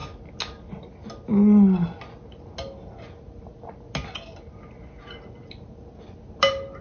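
Metal spoon clinking and scraping against a glass bowl as it scoops a thick papaya and coconut pudding, with several sharp clinks; the last, near the end, rings briefly. About one and a half seconds in there is a short hummed "mmm" of enjoyment.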